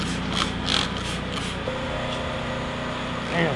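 Hand trigger-spray bottle squirting liquid onto a car's paint in quick pumps, about four or five a second, stopping a little over one and a half seconds in; a steady low hum runs underneath.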